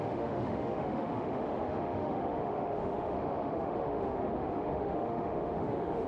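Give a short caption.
SEPTA Broad Street Line subway train of Kawasaki B-IV cars running at an underground platform: a loud, steady rumble of wheels and motors.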